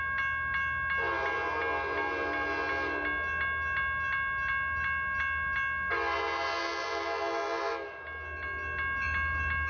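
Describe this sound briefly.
Train horn sounding four long multi-note blasts, the last two close together, over a steady high-pitched whine.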